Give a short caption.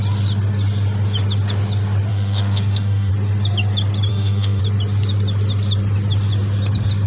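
Chicks peeping all the while: a dense run of short, high, falling cheeps, over a steady low hum.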